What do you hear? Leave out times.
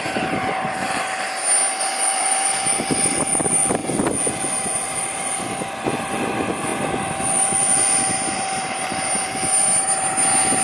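Small model jet turbine of a Falcon 120 RC jet, a Kingtech K-80, running with a steady high whine as the jet takes off and flies away.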